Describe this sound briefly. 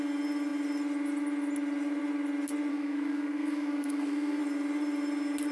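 A steady humming tone held on one unchanging pitch.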